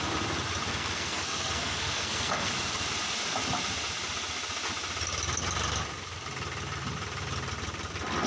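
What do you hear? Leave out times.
A tractor engine runs under load while the hydraulic tipper raises the trailer bed.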